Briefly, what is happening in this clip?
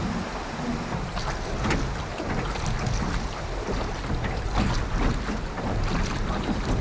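Water washing and splashing against an aluminum drift boat and its oars as it is rowed downriver, with wind buffeting the microphone and occasional knocks.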